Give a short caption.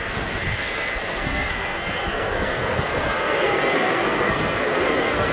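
Ocean surf breaking and washing over the rocks, mixed with wind buffeting the microphone; a few faint clicks here and there.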